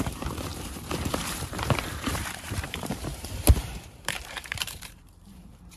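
A hand rummaging through a bag of frozen jelly ear (wood ear) mushrooms: irregular crackling and crinkling of the bag and the stiff, icy fungi, with one sharp click about three and a half seconds in. It dies down after about five seconds.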